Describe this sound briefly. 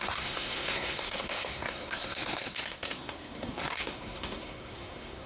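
A paper packet of instant mashed potato flakes rustles and crinkles as it is handled and tipped over the mixing tub.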